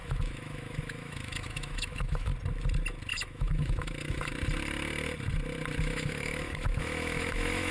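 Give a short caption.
Dirt bike engine running and revving as it is ridden around a dirt motocross track, heard from a helmet-mounted camera, with frequent irregular knocks and rattles throughout.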